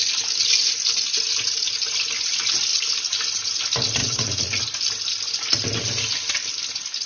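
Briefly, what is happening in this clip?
Eggs frying in hot oil in a kadai.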